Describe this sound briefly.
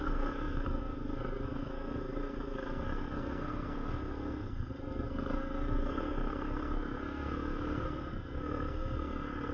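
Enduro motorcycle engine running as the bike is ridden off-road, its pitch and level shifting several times with the throttle, with a few knocks and clatters over rough ground.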